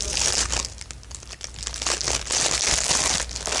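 Plastic packaging crinkling as it is handled, in two spells with a short quiet gap between.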